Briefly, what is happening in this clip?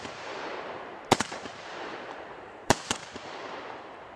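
Weco Startrooper 30-shot consumer firework battery firing.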